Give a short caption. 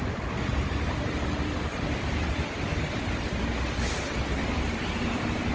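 Steady noise of busy city road traffic, with a low engine rumble from passing vehicles.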